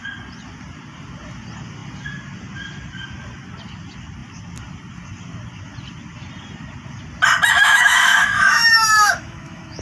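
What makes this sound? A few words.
rooster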